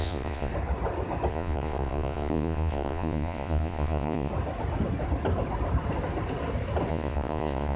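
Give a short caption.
Running noise of a JR West 201 series electric commuter train heard inside the driver's cab: a steady low rumble of wheels on rail, with scattered short clicks.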